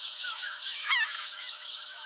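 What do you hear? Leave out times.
A flock of greater white-fronted geese calling as they fly in to roost: many overlapping honking calls in a steady chorus.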